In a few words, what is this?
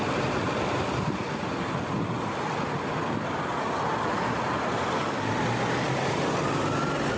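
fire engine siren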